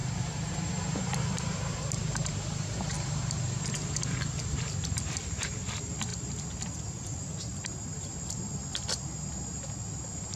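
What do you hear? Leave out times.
Macaques chewing crunchy cabbage leaf and green beans: scattered small clicks and crunches over a steady low hum and a thin, steady high tone.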